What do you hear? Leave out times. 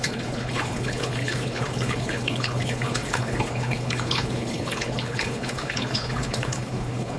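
Water circulated by a small bench pump running through tubing and splashing and dripping into a plastic tub: a steady low hum under a constant patter of small drips.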